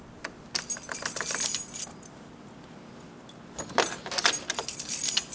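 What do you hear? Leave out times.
A bunch of keys jangling and clinking against a padlock and metal door latch as the truck's rear door is unlocked. There are two spells of rattling.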